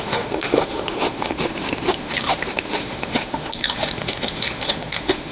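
A person biting into crispy fried food, a loud crunch at the start and two more about half a second and half a second in, then chewing with irregular crisp crackles.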